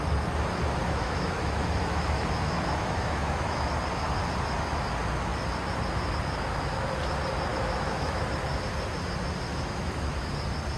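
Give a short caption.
Insects trilling steadily in a high, rapidly pulsed drone, over a low steady background rumble.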